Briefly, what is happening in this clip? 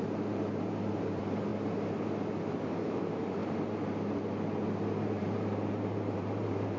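Steady drone of an aircraft's engines heard inside the cabin, a constant low hum with noise above it.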